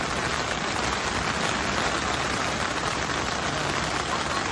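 Heavy rain pattering steadily on a clear plastic umbrella overhead, a dense, even hiss of drops.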